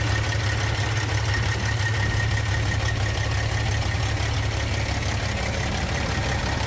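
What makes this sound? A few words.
truck engine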